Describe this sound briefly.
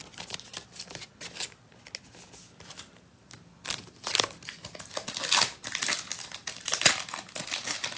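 Trading cards handled with scattered light clicks and taps.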